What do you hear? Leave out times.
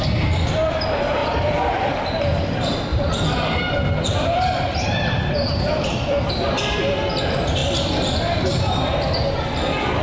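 Live sound of a basketball game in a large gym: a basketball bouncing on the hardwood court, with indistinct shouting voices from players and crowd echoing through the hall.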